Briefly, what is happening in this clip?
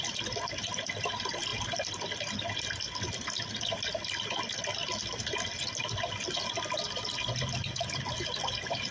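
Aquarium water trickling and bubbling steadily, with a constant patter of tiny drips and splashes.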